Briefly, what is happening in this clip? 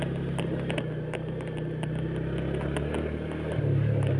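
Small motorcycle engine running while riding a rough, rocky dirt road, with frequent clattering knocks as the bike jolts over stones and potholes.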